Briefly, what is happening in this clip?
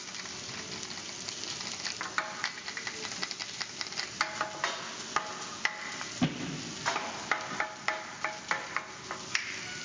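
Food sizzling on a hot teppanyaki griddle, overlaid by many sharp clacks in irregular clusters as two wooden pepper mills are spun, knocked together and tapped during a pepper-mill juggling routine.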